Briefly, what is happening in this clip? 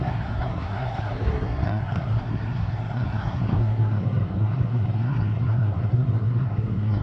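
Casey Jr. Circus Train ride cars rolling along narrow-gauge track, a steady low rumble throughout.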